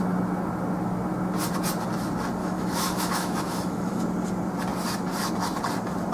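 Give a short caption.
A flat brush loaded with oil paint stroked across canvas in a series of short scratchy sweeps.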